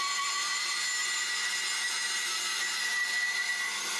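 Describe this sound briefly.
A few short knocks of timber being handled.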